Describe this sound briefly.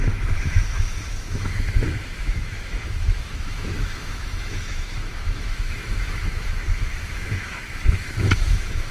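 Wind buffeting a skier's action-camera microphone in an uneven low rumble, over the hiss of skis sliding and scraping on packed snow.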